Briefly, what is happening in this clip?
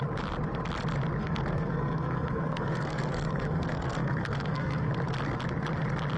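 Steady wind rush and road noise on a bicycle-mounted camera's microphone while riding at about 17 mph, with scattered light ticks.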